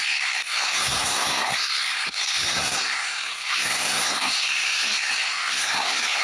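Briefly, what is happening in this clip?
1600-watt 26 mm rotary hammer drill in chipping mode, its flat chisel bit hammering into a concrete block wall with a rapid clattering. It runs in several bursts with short breaks between them.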